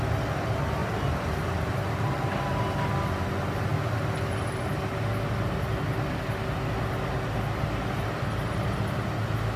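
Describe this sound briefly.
Car engine running at low speed, a steady low rumble, with voices faintly in the background.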